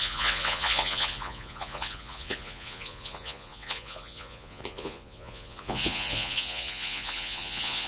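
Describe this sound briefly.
Water poured from a plastic jug splashing into a steel bowl of raw pork pieces as the meat is washed by hand. It comes in three long stretches, with quieter spells of wet handling between.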